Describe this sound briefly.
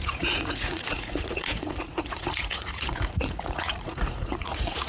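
Close-miked mukbang eating: wet chewing, lip smacking and crunchy bites of a meal of beef foot, rice, chili sambal and raw vegetables, eaten by hand.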